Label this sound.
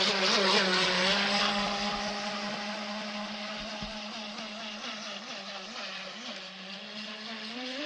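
RC boat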